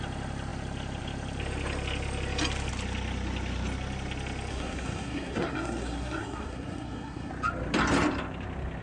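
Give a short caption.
Kioti CK30 compact tractor's diesel engine running steadily under load as its front loader carries and sets down a log.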